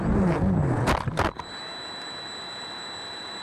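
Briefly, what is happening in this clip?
Small camera drone's electric motors and propellers humming, the pitch wavering as the motor speed changes.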